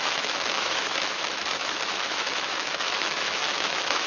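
Steady rain falling, an even hiss of many fine drops.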